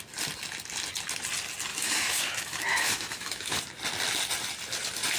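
Plastic courier-bag packaging crinkling and rustling as it is handled and pulled open, with a couple of sharper crackles.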